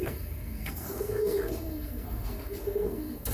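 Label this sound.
pigeon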